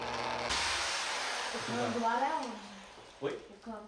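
Electric drill running as it bores into the wall for a screw, stopping about a second in.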